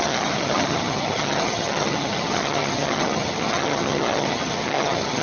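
Water spraying inside a TEPO-AUTO TP-1201-1 tunnel car wash: a steady hiss of spray that swells into a whoosh about twice a second.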